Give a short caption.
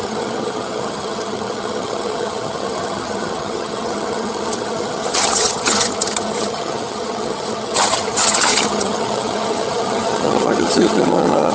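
Many honeybees in flight, a steady buzzing hum.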